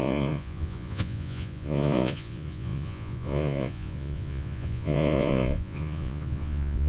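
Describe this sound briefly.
Calico cat purring.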